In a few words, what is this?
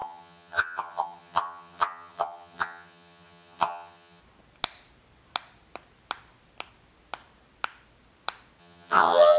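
parrot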